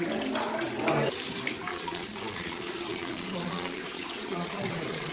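Cave spring water running steadily into a rock pool, a continuous trickle.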